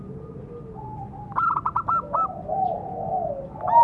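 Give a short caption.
Zebra doves (perkutut) cooing, led by a crossbred Bangkok-type perkutut.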